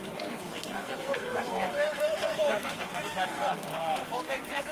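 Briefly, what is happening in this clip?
Crowd babble: many voices of mountain bikers and spectators talking and calling over one another as a large pack of riders rolls off at a mass start, with scattered sharp clicks.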